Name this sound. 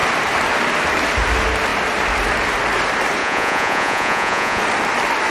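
applause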